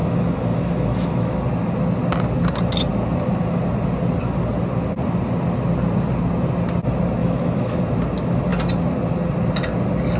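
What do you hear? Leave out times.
Wrench clinking against bolts and metal fittings while parts are tightened under a truck: scattered sharp metallic clinks.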